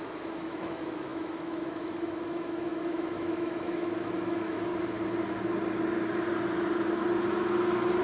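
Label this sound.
freight train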